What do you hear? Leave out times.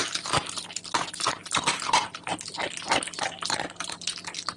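A Shiba Inu chewing chicken feet: irregular close-up crunches and crackles of skin and small bones being bitten.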